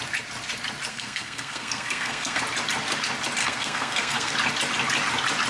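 Top-loading washing machine agitating a load of sheets in water: the motor runs with a low hum while the water sloshes and splashes, growing louder about one and a half seconds in.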